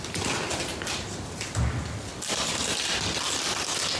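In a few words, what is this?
paper handling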